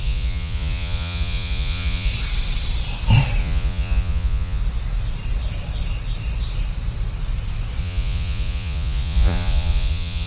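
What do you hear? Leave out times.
Steady high-pitched insect chorus of crickets or cicadas, over a low rumble.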